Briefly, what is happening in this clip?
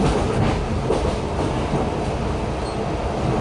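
Suburban passenger train running along the line, heard from inside a carriage: a steady rumble of wheels on rails with occasional clicks.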